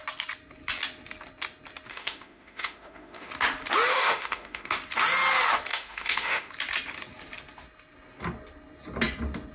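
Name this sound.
power drill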